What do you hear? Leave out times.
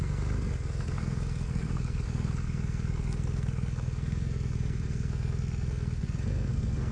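BMW R1200GS Adventure boxer-twin engine running while riding, with heavy wind and road noise.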